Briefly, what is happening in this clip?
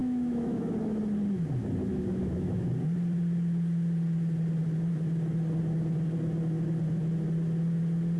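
Motorcycle engine at speed on a race track.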